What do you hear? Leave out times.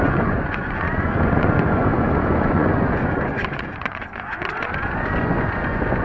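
Radio-controlled model T-28's motor and propeller, heard close up from under the fuselage, revving up and easing back several times while the model taxis. Its whine rises and falls with each throttle change, with scattered clicks over the top.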